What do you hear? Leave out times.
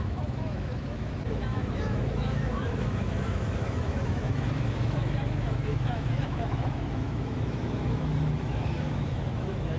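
Busy street-market ambience: people talking over motorbike engines.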